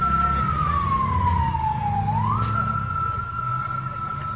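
A siren wailing: its pitch climbs quickly, holds high, sinks slowly, then climbs again about two seconds in, over a steady low rumble.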